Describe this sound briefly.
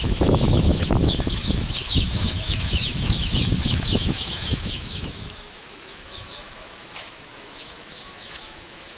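Many small birds chirping densely in the trees, with wind gusting on the microphone.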